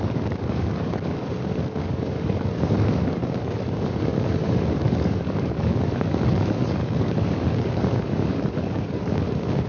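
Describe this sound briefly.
Steady wind rush on the microphone over the engine and tyre noise of a motor scooter riding at steady speed.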